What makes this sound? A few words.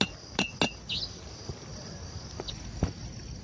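spoon and pot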